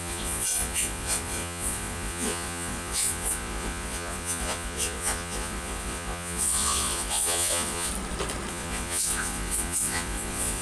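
Chewing and crunching of crispy fried chicken close to a clip-on microphone: scattered sharp crackles and clicks of the coating, with a denser stretch of crunching about six and a half to seven and a half seconds in.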